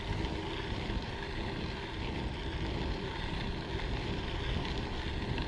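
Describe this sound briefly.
Steady wind buffeting on the microphone of a bicycle-mounted camera while riding, mixed with the rumble of the tyres rolling over the trail surface.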